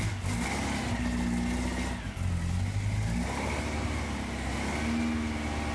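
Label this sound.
car engine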